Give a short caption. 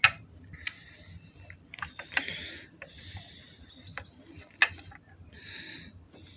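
Handling noise from a toy car being turned over in the hands: a few sharp clicks and taps, with soft hissing rustles between them.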